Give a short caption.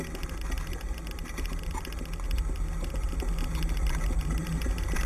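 Rumble and rattle of a dog-pulled dryland mushing rig rolling fast over a dirt forest trail, with wind buffeting the handlebar camera and scattered clicks and knocks from the wheels and frame.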